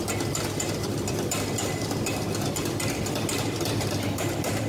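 Wire whisk beating egg yolk, milk and sugar in a stainless steel bowl over a double boiler, its wires clinking against the metal bowl in irregular ticks about three times a second, over a steady low hum.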